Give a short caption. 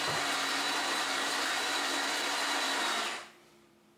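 DeLonghi Magnifica ESAM 4500 bean-to-cup coffee machine starting a coffee. After a few light clicks.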